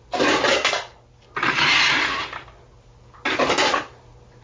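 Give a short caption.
Plastic slime jars and a plastic tub being handled: scattered light clicks and taps.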